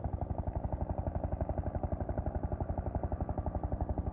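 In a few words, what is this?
helicopter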